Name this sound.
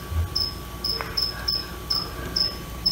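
cricket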